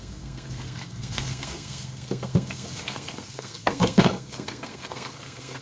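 Cardboard box and plastic packaging rustling and crinkling as a new power-tool set is unpacked by hand, with scattered short knocks of handling and the loudest cluster about four seconds in.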